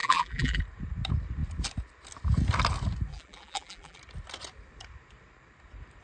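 Small die-cast metal toy cars clicking and clattering as they are handled and lifted out of a mesh pool skimmer net, with scattered sharp clicks and short handling rumbles.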